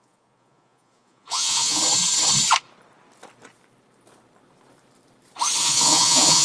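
Two bursts of a mechanical whirring, each a little over a second long and about four seconds apart, with fainter clicks and a low hum after the second.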